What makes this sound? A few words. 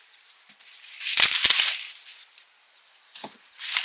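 corn plants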